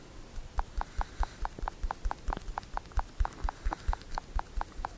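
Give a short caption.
Fingertip taps on a smartphone touchscreen, each a light click with a soft thump: a few scattered taps.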